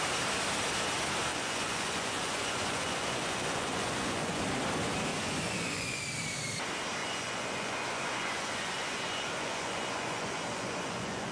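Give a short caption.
F-35B Lightning II jet engine running at high power while the jet hovers for a vertical landing: a loud, steady jet rush with high whining tones that glide downward.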